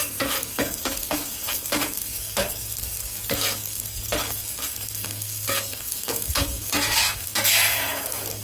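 Beaten eggs sizzling on a hot steel flat-top griddle while a metal spatula repeatedly scrapes and taps across the cooking surface, scrambling them, with a longer scrape near the end as the eggs are gathered into a pile.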